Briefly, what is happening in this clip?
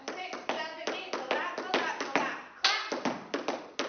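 Tap shoes striking a studio floor in quick, rhythmic runs of taps as a tap step sequence is danced, with a woman's voice over them for much of the time.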